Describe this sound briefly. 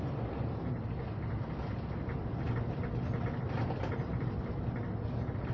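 Scania 440 truck with automatic transmission, heard from inside the cab as it drives on a dirt road: a steady engine drone and road noise, with frequent short rattles and knocks.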